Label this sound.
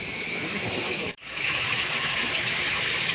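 water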